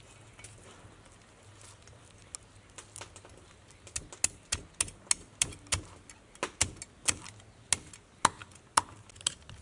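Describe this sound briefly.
Large kitchen knife chopping and mincing Proma fish flesh on a wooden chopping board: sharp knocks of the blade on the board.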